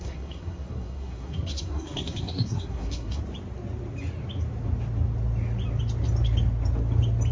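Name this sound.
finch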